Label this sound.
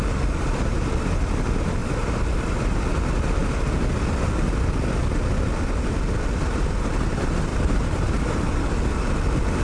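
motorcycle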